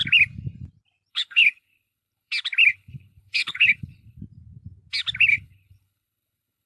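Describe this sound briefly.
Sooty-headed bulbul (kutilang) calling.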